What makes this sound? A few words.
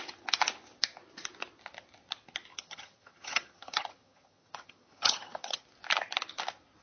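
candy wrapper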